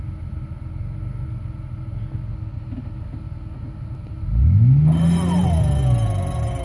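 Jeep Cherokee XJ's engine idling with a low rumble, then revved once about four seconds in, its pitch rising and falling back over about two seconds. The rev is the loudest part. A steady higher whine sets in about four and a half seconds in and carries on.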